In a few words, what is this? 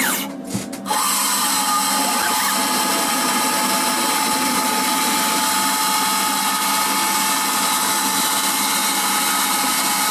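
CNC spindle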